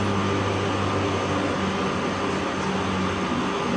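Room tone: a steady low mechanical hum with a hiss over it, unchanging throughout.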